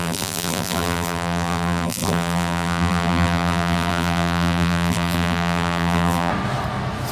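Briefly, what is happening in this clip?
Sharp metallic clicks and clinks of hand tools being picked up and set down on the repair bench.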